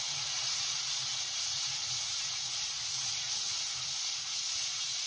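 Freshly added tomato paste sizzling in hot oil with fried onions and ginger-garlic paste in a frying pan: a steady hiss.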